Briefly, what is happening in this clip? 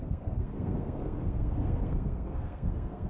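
Skis sliding and scraping over soft, chopped-up snow during a descent, with wind noise on the microphone.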